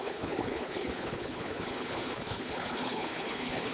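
A steady mechanical rumble with a faint low hum, unchanging throughout.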